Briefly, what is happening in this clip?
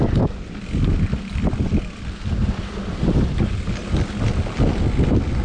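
Wind rumbling on the microphone of a moving mountain bike, with irregular thumps and rattles from the bike rolling over a rough, muddy trail.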